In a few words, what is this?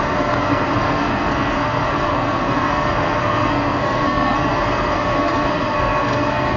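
machinery hum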